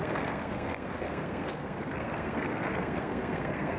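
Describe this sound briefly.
Steady rushing water noise as a boat moves along a river.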